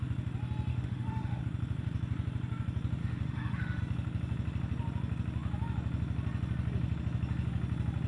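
An engine running steadily, a low pulsing drone with a fast even beat, with short high chirps scattered over it.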